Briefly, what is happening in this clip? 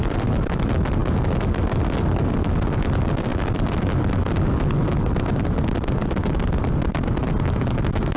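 2007 Yamaha Vixion's single-cylinder four-stroke engine running at road speed, mixed with steady wind rushing over the microphone.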